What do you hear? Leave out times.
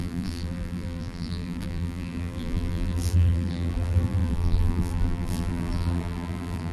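Small birds chirping in short, scattered calls over a low, uneven rumble of wind on the microphone.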